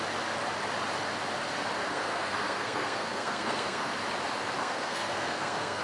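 Decorative indoor water walls running: sheets of water falling down glass panels with a steady, even rushing splash.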